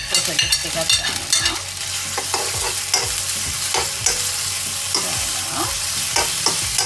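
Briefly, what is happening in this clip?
Shrimp and chopped sausage sizzling in olive oil in a metal wok, stirred with a metal slotted spatula that clicks and scrapes against the pan many times.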